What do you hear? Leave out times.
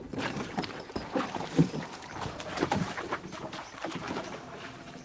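Water splashing and sloshing as an angler wades into a shallow stream while playing a hooked fish.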